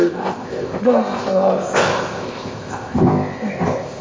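Indistinct background voices echoing in a large sports hall, with one sharp click about halfway through.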